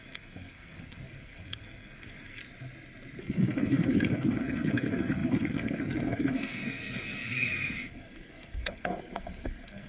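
Underwater recording through a camera housing: a scuba diver's exhaled bubbles burble loudly for about three seconds, about three and a half seconds in, followed by the hiss of an inhaled breath through the regulator. A few sharp clicks come near the end.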